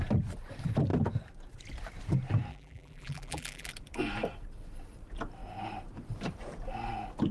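Water slapping against the hull of a small wooden boat, with irregular low knocks and thumps and a brief hiss about three and a half seconds in.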